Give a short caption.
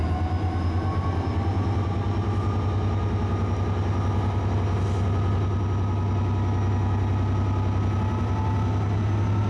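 Class 66 diesel locomotive's EMD two-stroke V12 engine running.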